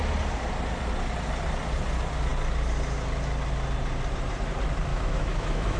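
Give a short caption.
A vehicle engine running in street traffic: a steady low rumble with no sudden events.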